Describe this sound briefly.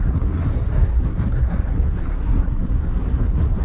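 A car driving at speed: a steady, loud low rumble of tyre and wind noise, with no sudden events.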